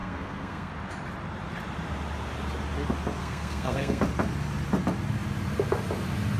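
Steady traffic noise with a low vehicle engine rumble that grows louder from about a third of the way in, with indistinct voices in the background.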